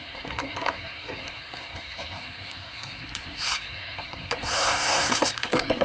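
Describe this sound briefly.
Small clicks and taps of metal parts being handled and fitted into a model truck's gearbox.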